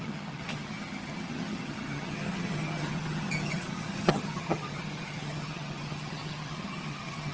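A motor vehicle's engine running steadily as a low hum, a little louder in the middle. Two sharp knocks about half a second apart just past halfway.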